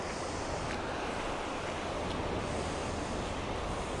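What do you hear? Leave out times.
Gulf surf washing up on the beach, with wind on the microphone.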